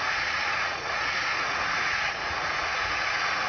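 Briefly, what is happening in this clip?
Ultra-high-pressure (500 bar) water jet with abrasive blasting a steel railway wagon, a loud steady hiss of spray as it strips rust and old paint, with a few brief dips in level.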